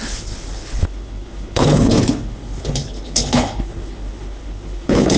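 Several separate light knocks and clicks of a bare amplifier circuit board being handled and set down in a stainless-steel sink, with a cluster of knocks near the end.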